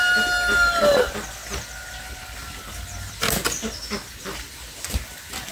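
A rooster crowing, its long held final note stopping about a second in. A single sharp click comes about three seconds in.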